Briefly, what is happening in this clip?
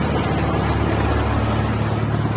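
Wood chipper and hammer mill machinery running: a loud, steady mechanical drone with a low hum.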